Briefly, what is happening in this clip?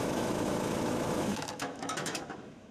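Waste oil burner running with a steady motor hum.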